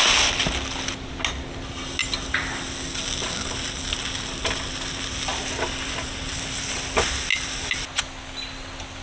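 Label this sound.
frying pan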